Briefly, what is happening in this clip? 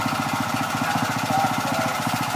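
Small engine of a portable band sawmill running steadily at idle, with a fast, even firing pulse and no load from a cut.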